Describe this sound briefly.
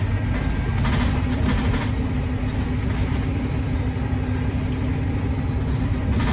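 Volvo D9B 9.3-litre diesel engine of a Volvo B9TL double-decker bus, with ZF Ecolife six-speed automatic gearbox, heard from the upper deck while the bus drives, a steady loud drone whose note shifts several times.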